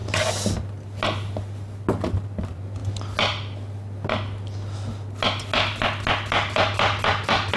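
Knife slicing a courgette into thin rounds on a chopping board: a few single knocks at first, then from a little past halfway a quick, even run of chops, about four a second. A low steady hum lies underneath.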